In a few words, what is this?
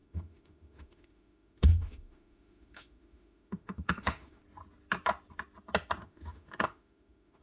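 plastic housing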